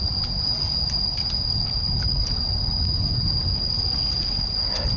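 An insect's continuous, steady high-pitched buzz, with a low rumble underneath and a few faint clicks.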